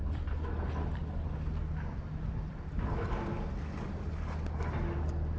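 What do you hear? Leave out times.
Steady low engine hum, like a moored boat's engine or generator running.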